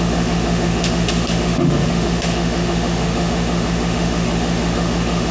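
Small airbrush compressor running with a steady low pulsing hum, with a few light clicks and one louder knock about one and a half seconds in.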